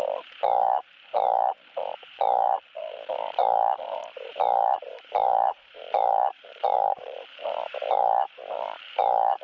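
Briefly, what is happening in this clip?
Truncate-snouted burrowing frogs (Glyphoglossus molossus) giving their mating calls.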